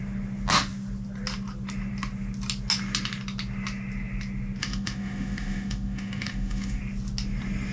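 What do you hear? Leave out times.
Light clicks and taps of small plastic and metal RC truck suspension parts being worked into place by hand.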